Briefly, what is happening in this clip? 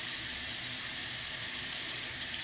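Bathroom sink tap running cold water, a steady rushing hiss that starts suddenly and holds level while a face is rinsed.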